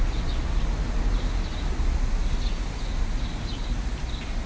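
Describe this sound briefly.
City street background: a steady low rumble of traffic and wind, with small birds chirping in short, irregular high notes throughout.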